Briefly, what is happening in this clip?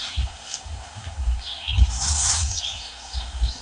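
Small birds chirping in woodland over irregular low thumps and rustling.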